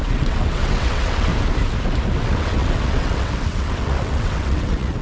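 Water rushing and splashing along the hull of a Contessa 35 sailing yacht moving through choppy sea, with steady wind buffeting the microphone.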